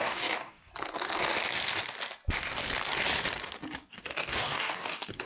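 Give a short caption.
Plastic bags of LEGO pieces being pulled from a cardboard box and handled.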